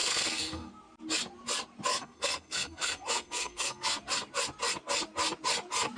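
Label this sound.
ratchet wrench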